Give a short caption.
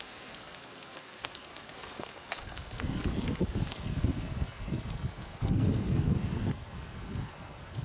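Wind in a snow-covered forest: a steady hiss through the trees.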